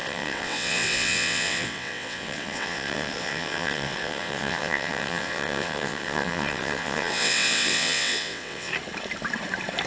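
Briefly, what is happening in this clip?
Scuba regulator exhaling underwater.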